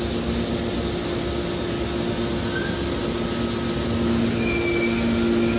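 Hydraulic scrap metal baler running, a steady machine hum with a held low drone. It gets louder about four seconds in, with faint high-pitched squeals over it.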